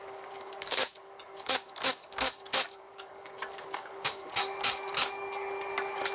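Sharp metallic knocks and clicks as a front wheel and its bolts are taken off a car: single knocks about a second in, then two runs of about four strokes a third of a second apart, over a steady hum.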